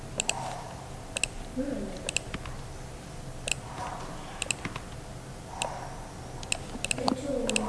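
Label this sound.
keyboard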